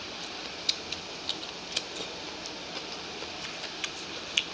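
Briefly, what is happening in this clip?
Eating by hand: fingers working rice on a plate and mouth chewing, heard as irregular small clicks and crackles over a steady hiss.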